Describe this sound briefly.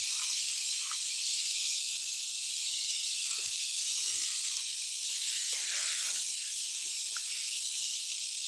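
Steady high-pitched hiss of liquid forced under pressure through a hose-fed double-nozzle spray gun, spraying fine mist onto grapevine foliage.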